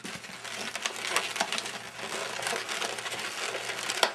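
Latex twisting balloons being twisted and handled, rubbing and squeaking against each other and the gloves, with one sharp snap near the end.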